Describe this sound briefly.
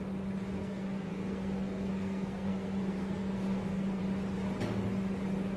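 Steady mechanical hum and fan noise from commercial kitchen equipment.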